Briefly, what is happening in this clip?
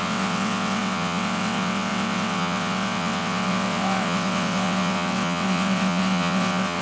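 Tractor backhoe engine idling steadily.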